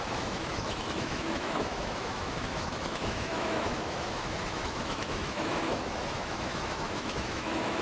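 Film-only shrink-wrapping machine running while it wraps packs of bottles: a steady hiss with faint, irregular ticks from its mechanism.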